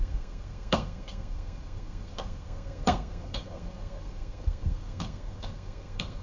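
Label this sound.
power hammer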